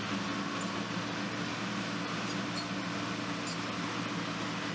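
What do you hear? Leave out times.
Small crawler bulldozer's diesel engine running steadily under load as it pushes drainage gravel, with scattered light ticks of track and stone clatter.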